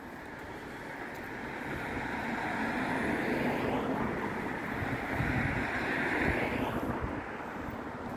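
A vehicle passing close by: its rushing noise swells over several seconds, then drops away sharply about six and a half seconds in. Wind gusts on the microphone throughout.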